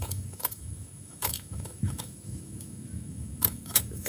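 Knife scraping and cutting small fish on a wooden plank: a few faint, scattered clicks and scrapes.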